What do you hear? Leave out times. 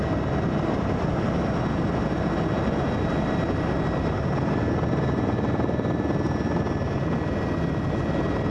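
Helicopter cabin noise in flight: a loud, steady drone of engine and rotor, with a few thin high whines running through it.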